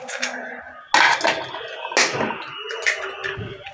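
A few sharp clicks and light taps, roughly a second apart, as a cracked egg's shell is pulled open and emptied over a plastic mixing basin.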